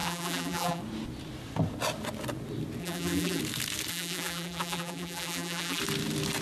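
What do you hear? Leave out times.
Foam-bead slime (floam) being pressed, squeezed and pulled apart by hand, crunching and crackling with many sharp, irregular pops as the tiny foam beads are crushed and rub together.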